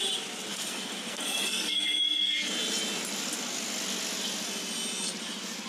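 Busy street traffic noise, with a vehicle horn sounding for about a second around two seconds in.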